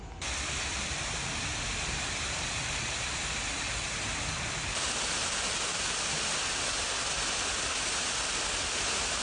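Small waterfall splashing down a rock face into a pond: a steady rushing hiss. It starts abruptly about half a second in, gets louder about halfway through and cuts off sharply just before the end.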